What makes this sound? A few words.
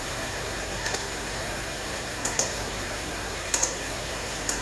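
computer mouse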